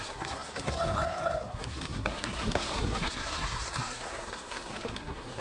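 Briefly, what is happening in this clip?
Mountain bike riding down a muddy, rooty trail: wind rumbling on the microphone while the tyres and bike rattle and knock over the ground.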